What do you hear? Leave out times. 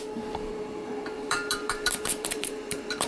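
Stick (MMA) welding with a small inverter welder on thin steel.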